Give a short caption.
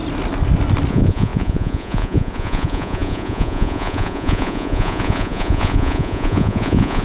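Wind buffeting the microphone over the rumble of tyres rolling along a concrete path while cycling, with irregular low thumps and a faint steady hum.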